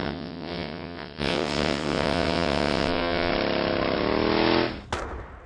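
A motor engine running and revving, fading away about five seconds in, with one short sharp sound just after.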